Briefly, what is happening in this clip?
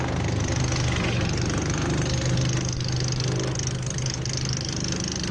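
Jinma 8-inch PTO wood chipper running off a tractor, with the engine's steady deep hum.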